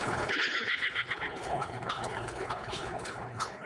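Pigeons crowding at a plastic feeder and water dish: a rustling flurry of wings about half a second in, then scattered pecking clicks and shuffling.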